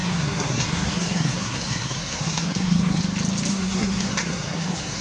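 Steady rain pattering on a flooded street, with a low wavering hum underneath.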